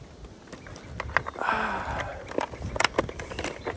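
Scattered clicks, knocks and rustling from a chainsaw being handled and lifted with its engine off, with a brief burst of rustle near the middle.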